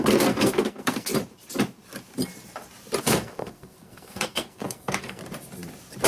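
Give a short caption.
Hard plastic toolbox and cart being handled: lids, latches and parts knocking and clattering in irregular clicks and thumps.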